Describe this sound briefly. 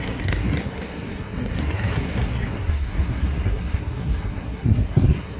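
Uneven low rumble of wind buffeting the microphone, with faint voices now and then.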